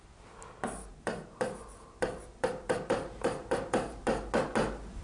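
Handwriting: a quick run of short scratching strokes, about three a second, starting about half a second in.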